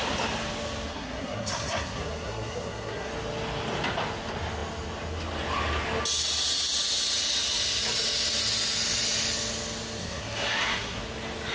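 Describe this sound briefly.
APS RPS-504 punch line for flat steel bar running, with a steady machine hum and scattered knocks and clanks.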